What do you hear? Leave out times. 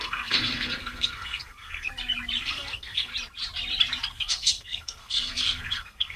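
A flock of white Java sparrows chirping continuously, many short overlapping calls.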